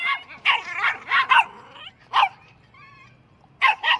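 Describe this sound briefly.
Dogs barking in quick repeated volleys, some barks high and yelping.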